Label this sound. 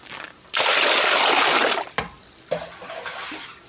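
pouring water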